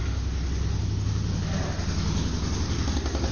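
A loud, steady low engine rumble with a fast, even pulse.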